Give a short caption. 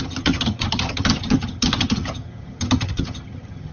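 Typing on a computer keyboard.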